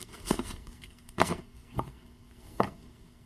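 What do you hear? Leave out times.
Handling noise from a smartwatch and its cardboard box: four light clicks and taps.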